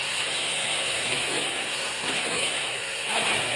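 Electric 1/10-scale short-course RC trucks racing on an indoor dirt track: a steady mix of motor whine and tyre noise.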